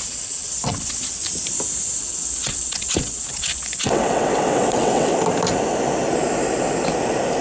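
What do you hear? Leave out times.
Gas pencil torch hissing.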